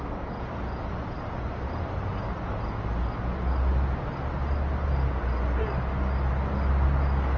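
Low, steady engine hum of a nearby vehicle, swelling about three seconds in, over faint regular high chirping of insects.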